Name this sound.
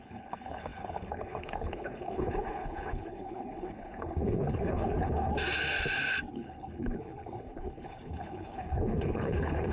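scuba regulator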